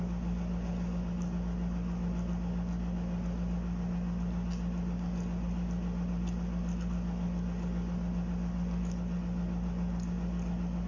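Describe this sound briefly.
A steady low hum holding one constant pitch, with faint clicks of chewing on a fried hash brown now and then.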